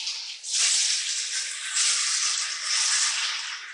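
Cubed raw pork sizzling as it is dropped by the handful into hot oil in a Dutch oven. The sizzle swells with each handful, about one, two and three seconds in, and dies down near the end.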